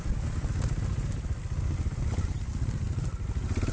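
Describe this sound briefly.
Montesa Cota 300RR trials bike's single-cylinder four-stroke engine running steadily at low revs with a fast, even low pulsing, as the bike picks its way over a rocky trail.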